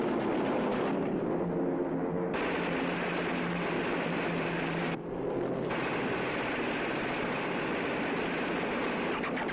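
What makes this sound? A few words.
ship alarm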